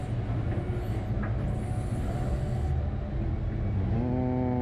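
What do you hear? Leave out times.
Fishing boat's engine and deck hydraulics running with a steady drone while a crab pot is hauled, with sea and wind noise over the deck.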